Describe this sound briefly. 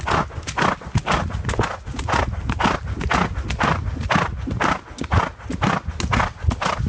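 Thoroughbred horse galloping on a dirt trail covered in dry leaves.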